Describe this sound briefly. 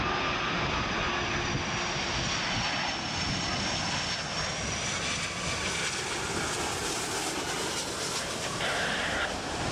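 Icelandair Boeing 757's Rolls-Royce RB211 jet engines running loud as it passes close on landing approach, with a high whine sliding slowly down in pitch, mixed with rain and wind hitting an umbrella.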